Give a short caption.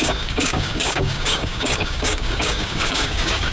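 Click-type torque wrench ratcheting, a quick, faint run of clicks with some metal rubbing, as it turns the bolt of a bush installation press that draws the new rear axle bush into its housing.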